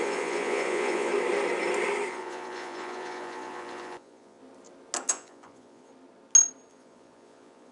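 Benchtop lathe turning a steel bar with a high-speed-steel tool bit ground without a rake face: a loud, rough cutting noise for about three seconds. Then only the lathe running without cutting, which cuts off suddenly. After that come a few sharp metallic clicks, the last with a brief ringing, as a tool bit is handled in the tool post.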